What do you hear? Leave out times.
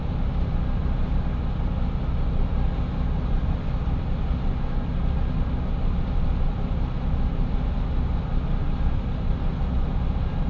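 The KiHa 54 diesel railcar's two Niigata DMF13HS engines idling steadily while the car stands still, heard from inside the passenger cabin as an even low hum.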